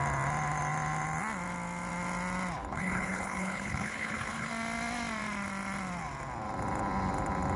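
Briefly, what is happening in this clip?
Small nitro glow engine of a Kyosho Inferno Neo 2.0 RC buggy running at a steady idle, with throttle blips.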